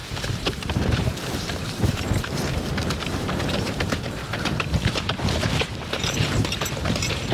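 A draft horse's hooves clopping over soft field ground, with a loaded wooden stoneboat scraping and knocking along behind it in a steady run of clatter.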